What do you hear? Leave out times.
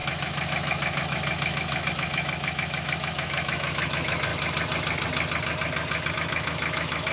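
Nissan 2.5-litre four-cylinder marine diesel idling steadily with a fast, even ticking, while air is being bled from its injector lines.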